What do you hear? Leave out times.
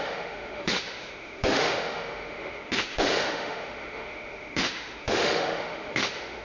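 A 200-gram consumer firework cake with willow and strobe effects firing shot after shot.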